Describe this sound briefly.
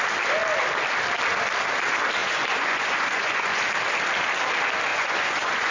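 Audience applauding steadily, a sustained round of clapping filling a concert hall.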